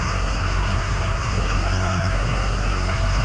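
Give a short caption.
Ford 6.0 Powerstroke V8 turbodiesel fitted with a KC Stage 1 turbo, idling steadily.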